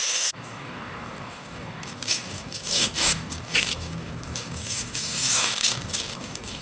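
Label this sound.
angle grinder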